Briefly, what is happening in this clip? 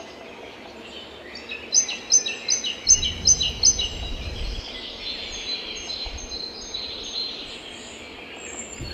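Small songbirds singing outdoors.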